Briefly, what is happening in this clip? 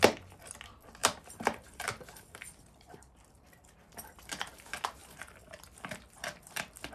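Belgian Malinois chewing a raw beef trachea: irregular bouts of wet crunching and sharp cracks of cartilage, mixed with the clinking of its metal chain collar, with short pauses between bouts and a few louder cracks.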